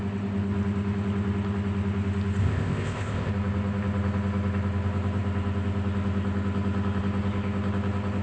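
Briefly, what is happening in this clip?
A steady low electrical or mechanical hum with several even tones runs throughout.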